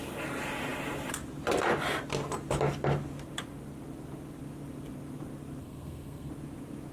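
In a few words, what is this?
lighter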